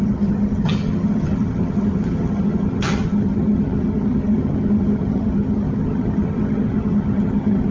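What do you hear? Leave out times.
Compressed-air paint spray gun hissing as paint goes onto a car body.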